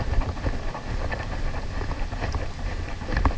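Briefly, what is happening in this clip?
Irregular light clicks and taps from handling a spinning reel and rod while retrieving a jig, over a steady low rumble.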